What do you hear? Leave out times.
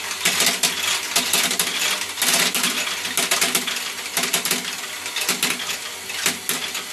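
LEGO Technic quadruple-stepper ball lifter running: a small electric motor hums steadily while the plastic stepper plates shuttle small plastic balls upward, giving a constant clatter of sharp clicks and rattles. It starts suddenly as the motor is switched on.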